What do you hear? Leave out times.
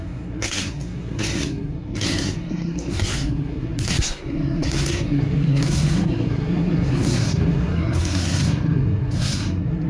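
Stick (shielded metal arc) welding on steel: the arc crackles and sizzles steadily.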